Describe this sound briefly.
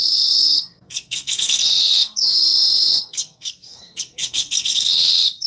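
Weaver birds singing: short, high, buzzy chattering phrases one after another, some opening with a quick run of ticks.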